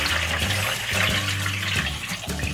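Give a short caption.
Lemonade pouring in a steady stream from a glass bowl through a fine mesh strainer into a plastic bowl, splashing.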